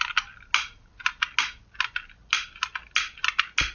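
A long-nosed utility lighter clicked over and over, about a dozen sharp, irregularly spaced clicks of its spark igniter, as it is worked to light a candle.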